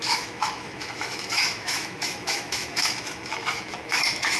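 Scattered light clicks and taps as a laser printer's laser scanner unit is handled and brushed to clear its thick dust.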